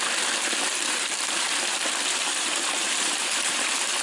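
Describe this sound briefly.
Hot peanut oil in a turkey fryer pot bubbling and sizzling hard around a whole turkey just lowered in, easing off slowly.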